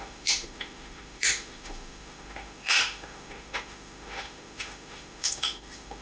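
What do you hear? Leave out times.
A person eating fried chicken wings and onion rings close to the microphone: faint, irregular wet mouth clicks and smacks with chewing, a few louder smacks standing out now and then.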